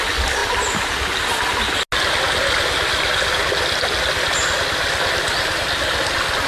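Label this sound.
outdoor ambience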